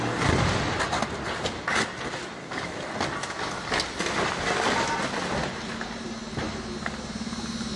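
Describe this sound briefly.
A police car flipped in a film stunt crashing onto the road.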